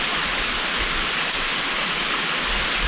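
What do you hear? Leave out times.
Steady hiss of a waterfall, its water falling and spattering on rock, with a few faint ticks of drips.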